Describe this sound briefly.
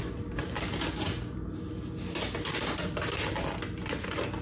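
Paper crinkling and crackling as a folded paper leaflet is taken out of a cardboard shipping box and unfolded: irregular crisp clicks and rustles, a few sharper ones standing out.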